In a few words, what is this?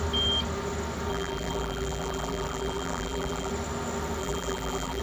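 UPS beeper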